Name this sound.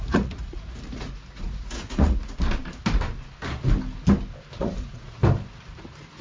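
sink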